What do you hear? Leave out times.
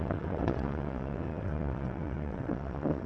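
Steady low rumble of outdoor city noise, with a few faint distant pops.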